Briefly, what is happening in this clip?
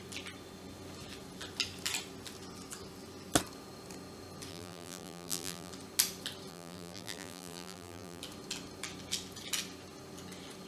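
Hard plastic clicks and light knocks as the parts of a hand blender's handle housing and switch cap are handled and fitted together.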